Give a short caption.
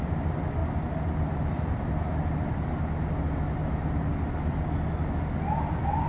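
Fire engine's diesel engine running steadily while it drives the pump, supplying water from a hydrant; a steady drone with an even low hum.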